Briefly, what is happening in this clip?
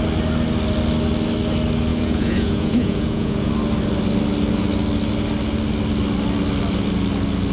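Tractor engine running steadily under load as it pulls a weight sled down the track, with voices in the background.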